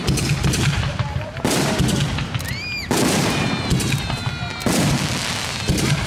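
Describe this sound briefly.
Aerial fireworks shells bursting in quick succession.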